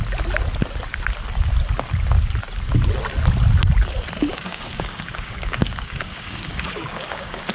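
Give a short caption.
Rain falling on a lake surface.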